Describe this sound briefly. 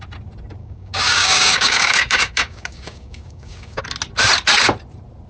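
Cordless DeWalt drill boring a pilot hole into a half-inch pallet-wood shelf board.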